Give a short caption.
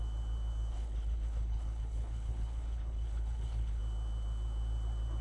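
Low, steady rumble of a slow-moving car's engine and running gear, picked up inside the cabin by a Thinkware X550 dashcam's microphone.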